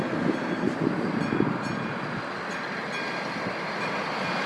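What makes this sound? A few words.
diesel railcar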